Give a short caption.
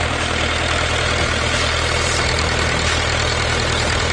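A 1960 International B275 tractor's four-cylinder diesel engine running steadily at low speed, heard close up from the driver's seat beside the exhaust stack.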